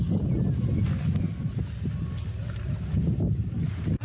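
Wind buffeting the microphone outdoors: a low, uneven rumble that rises and falls.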